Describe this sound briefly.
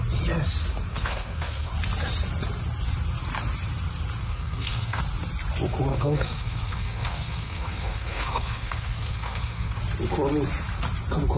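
A steady, high-pitched insect chorus with a fast, even pulsing, over a low rumble.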